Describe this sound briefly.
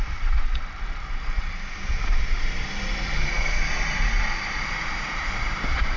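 Wind buffeting a bicycle-mounted action camera's microphone, a steady low rumble, over the hiss of bicycle tyres on wet pavement while riding.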